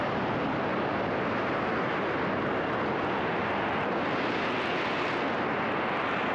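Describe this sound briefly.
Harrier GR7 jump jet hovering.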